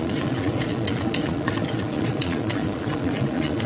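Chopsticks whisking a raw egg and shellfish mixture in a ceramic bowl: a quick, irregular run of clicks as the sticks strike the bowl, over a wet swishing of the beaten egg.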